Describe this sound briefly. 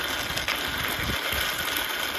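Small electric drive motor and gearbox of a remote-control Swaraj 855 FE toy tractor whirring under strain as it tries to pull a trolley loaded with soil out of sand, rear wheels digging in. The whirr stops briefly several times and starts again. The tractor is struggling on a low battery.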